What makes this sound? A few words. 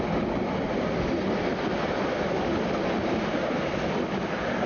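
steam train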